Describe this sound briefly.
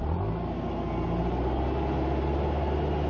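Kubota tractor's diesel engine running steadily under the outside camera.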